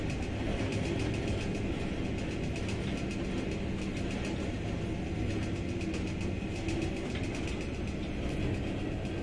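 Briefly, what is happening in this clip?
Moving train heard from on board.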